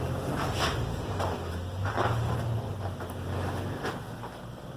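A few soft, irregular knocks and scuffs, about five in all, over a low steady hum.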